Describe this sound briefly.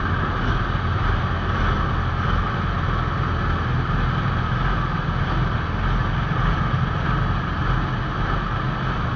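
Steady low drone of idling engines, motorcycles and the ferry.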